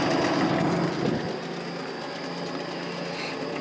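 Steady hum of a room air conditioner running, with a faint high-pitched whine over it.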